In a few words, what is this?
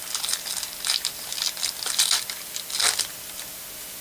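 plastic wrapper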